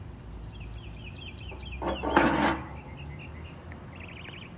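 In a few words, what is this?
container handling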